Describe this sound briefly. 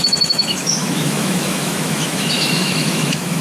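Steady rain falling on leaves.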